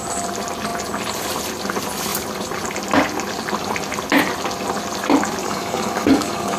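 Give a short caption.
Chicken curry simmering in an iron kadai, its watery gravy bubbling steadily.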